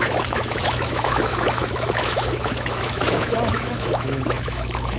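A packed crowd of large fish churning and gulping at the water's surface while being fed, a steady wash of many small, quick splashes.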